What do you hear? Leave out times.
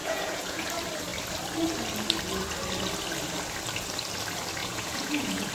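Pork and taro in gravy simmering in a wok: a steady soft bubbling hiss with small scattered pops.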